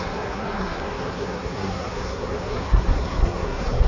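A steady low droning hum with a few even tones, with short low rumbles about three seconds in.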